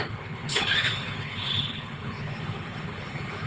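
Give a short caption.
A steady low rumble.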